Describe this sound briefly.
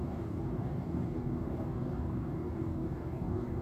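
Cabin noise of a Boeing 737-800 climbing: the steady rush of its CFM56 jet engines and airflow heard from inside the cabin.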